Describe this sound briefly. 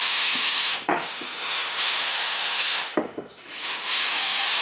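Aerosol can of carburetor cleaner spraying onto metal carburetor float bowls and covers in three long hissing bursts, with a few short knocks of the parts being handled and set down between bursts.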